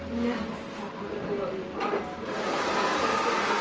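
Hand-held hair dryer switched on about two seconds in, then blowing steadily and getting louder.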